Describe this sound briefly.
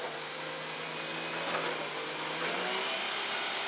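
Large wheeled log stacker running, its engine and a high hydraulic whine steady.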